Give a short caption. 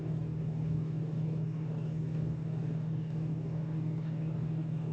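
Tanker truck's diesel engine running steadily under way.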